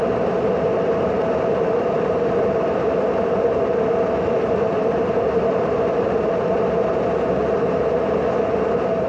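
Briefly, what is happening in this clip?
Airliner cabin noise in flight: the steady drone of the jet engines and rushing air, heard inside the cabin at a window seat, unchanging throughout.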